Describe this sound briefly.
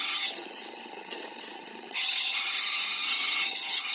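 Electric bench grinder's wheel grinding the teeth of a sawmill bandsaw blade.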